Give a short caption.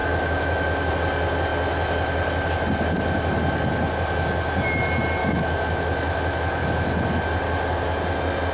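Kansas City Southern diesel locomotives running at low speed, with a steady low engine throb and droning tones.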